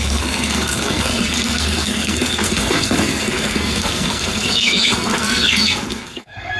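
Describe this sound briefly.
Outdoor farmyard ambience.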